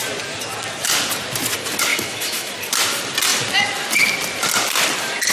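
Rackets striking a feather shuttlecock in a fast badminton rally: a string of about ten sharp hits, half a second to a second apart, with a couple of short squeaks from shoes on the court floor near the end.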